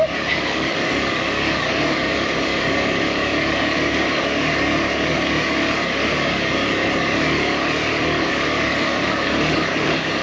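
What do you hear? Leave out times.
Adventure motorcycle engine running steadily as the bike rides a rough, lumpy dirt trail.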